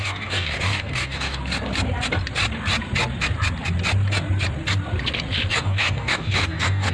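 Aerosol spray paint can spraying paint onto metal parts: a steady hiss with a fast, regular ticking of about five clicks a second.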